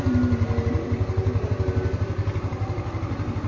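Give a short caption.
Motorstar Easyride 150 R2 scooter's single-cylinder 150 cc engine idling with a steady, even pulse and no revving.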